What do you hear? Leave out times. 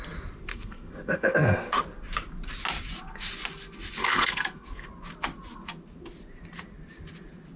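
A screwdriver clicking and scraping on the metal terminal screws and wires of a triple aquastat relay, in scattered sharp clicks and short scrapes.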